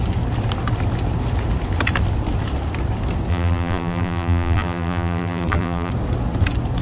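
Light rain: scattered raindrops ticking faintly, with a couple of sharper ticks about one and a half and five and a half seconds in, over a low rumble.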